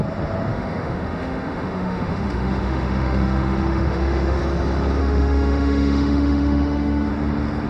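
Street traffic: a motor vehicle passing, its low engine hum swelling from about a third of the way in and easing off near the end, over steady outdoor noise.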